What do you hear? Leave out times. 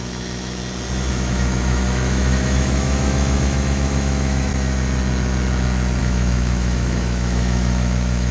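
Paramotor engine and propeller running steadily in flight, the pitch wavering slightly.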